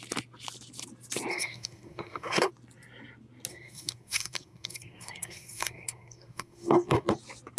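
Trading cards and their packaging being handled by hand: scattered rustling, scraping and light clicks, with three quick sharp knocks about seven seconds in.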